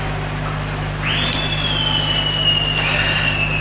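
A thin, high whistling tone starts about a second in and slowly sinks in pitch for nearly three seconds. Under it runs a low, steady electrical hum.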